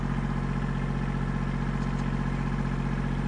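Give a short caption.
Kubota L2501 compact tractor's three-cylinder diesel engine running steadily.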